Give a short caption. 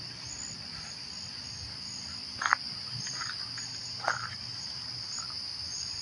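Steady high-pitched chorus of insects on a summer evening, with a faint pulsing note above the main drone and a few scattered chirps.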